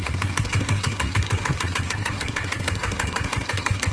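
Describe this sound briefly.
Kubota E7 single-cylinder diesel engine running steadily with a pulsing beat.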